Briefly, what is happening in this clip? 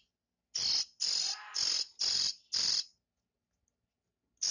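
Nestling songbird giving shrill begging calls.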